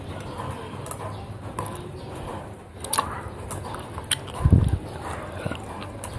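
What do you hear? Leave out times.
Someone eating noodle soup.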